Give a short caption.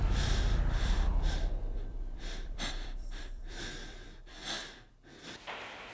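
A man panting hard through an open mouth, out of breath after running.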